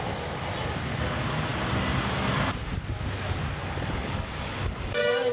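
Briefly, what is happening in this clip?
Road traffic noise of heavy city traffic: cars, trucks and motorcycles running past, with a vehicle horn tooting. The sound changes abruptly several times.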